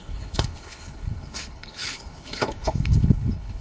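A few sharp wooden clicks and knocks with low shuffling as the rustic wooden shave horse is handled and gripped by its loose legs, busier near the end.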